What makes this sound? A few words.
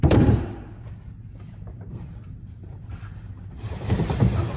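pallet handling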